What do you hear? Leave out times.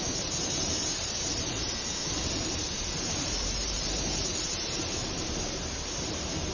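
Steady hiss of background noise, even and without distinct events.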